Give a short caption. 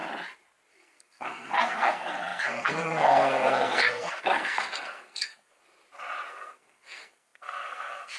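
Two dogs growling in play while tugging on a plush toy between them: long, rough growls broken by brief pauses.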